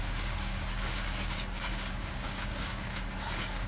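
Steady background hum and hiss, with faint rustling of a paper towel as a small tube of denture adhesive is rubbed dry.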